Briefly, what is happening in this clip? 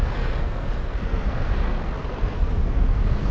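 Wind rumbling over the microphone: a steady low noise with no distinct engine tone or clicks.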